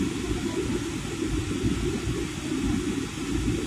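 Steady cabin noise of an airliner in flight: a low drone of engines and rushing air with a fainter hiss over it.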